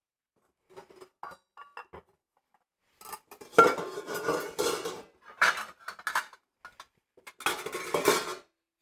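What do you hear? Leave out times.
Metal mixer parts being handled in and around a stainless steel mixing bowl: a knock, a few light clinks.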